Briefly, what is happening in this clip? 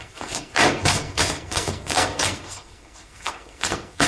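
A deck of cards being shuffled and handled in the hands.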